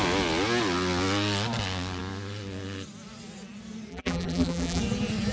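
Four-stroke Yamaha motocross bike engine held at revs, then revved up and down several times and fading away as the bike pulls off from the start. After a sudden cut about four seconds in, a motocross engine idles steadily.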